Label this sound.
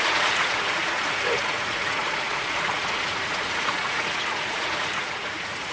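stream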